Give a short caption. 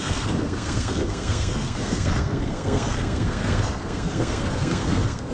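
Wind buffeting an action camera's microphone as a low, steady rumble over the wash of shallow water lapping around a wading angler, with small irregular knocks and splashes.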